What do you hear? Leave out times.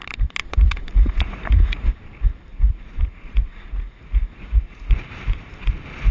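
A runner's footfalls jolting a body-worn action camera.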